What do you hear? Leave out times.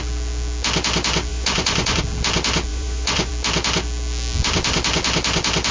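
Computer keyboard being typed on.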